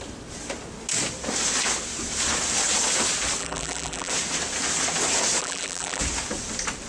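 Fabric rustling as a jacket is swung on and pulled over the shoulders, after a single sharp click about half a second in.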